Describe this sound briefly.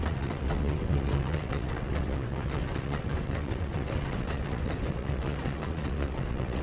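R142A subway train rolling past on elevated track, its wheels clacking over the rail joints with a steady rumble.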